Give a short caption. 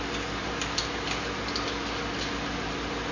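A few sharp small clicks and taps from plastic and metal parts being handled as a motorcycle handlebar switch housing is fitted back onto the bar.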